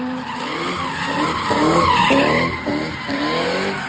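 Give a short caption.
Cars spinning donuts: engines revving up and down over and over, with tires skidding and squealing.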